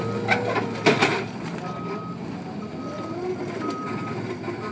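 Forklift backup alarm beeping at one steady pitch, about one half-second beep each second, over the whine of the forklift's drive motor rising and falling. In the first second and a half there are several heavy thumps as a cardboard bale tips off the pallet onto the pavement, the loudest about a second in.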